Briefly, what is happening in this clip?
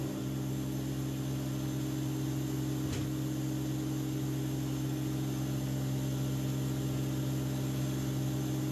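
Greenworks 2000 psi electric pressure washer running steadily with a loud, even motor-and-pump hum under the hiss of water spraying from its surface cleaner as plastic growing trays are washed. The hum wavers briefly a few times.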